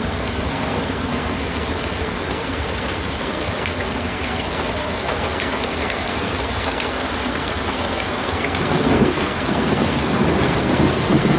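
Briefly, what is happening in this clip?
Steady rain.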